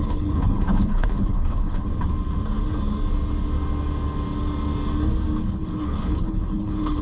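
Excavator's diesel engine running steadily, with a steady humming tone and a few light clicks.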